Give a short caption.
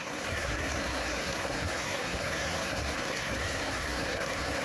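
Water of a small woodland stream rushing steadily over a little waterfall, in two stretches that cut in and out abruptly, alternating with wind rumbling on the microphone and a steady high insect chirr.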